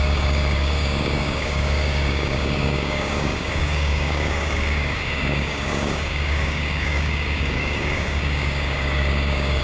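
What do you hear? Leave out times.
Radio-control model airplane's motor and propeller, heard from a camera slung under the plane: a steady high-pitched whine through the flight, with wind rumbling on the microphone.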